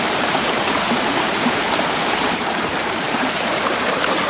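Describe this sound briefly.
Steady rush of a rocky mountain stream flowing over boulders.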